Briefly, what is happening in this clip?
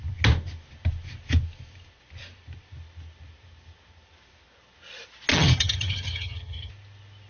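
A Skallywag Tactical dagger stabbed hard into a plastic pistol holster.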